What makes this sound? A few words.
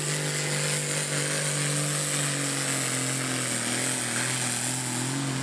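tractor engine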